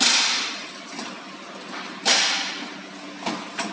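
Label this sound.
knocks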